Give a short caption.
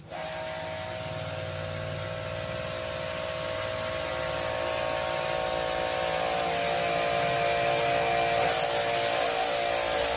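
Kawasaki HPIM 1800 pressure washer running, its motor and pump humming steadily under the hiss of the water jet spraying a concrete floor.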